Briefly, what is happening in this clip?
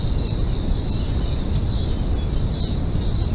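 A cricket calling steadily.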